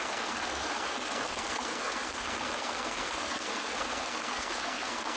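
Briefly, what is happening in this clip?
Shallow rocky stream flowing steadily, an even rush of water over stones.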